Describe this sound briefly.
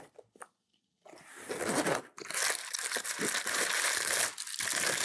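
Rustling and crinkling as items and packing material are stuffed into a waxed canvas bag.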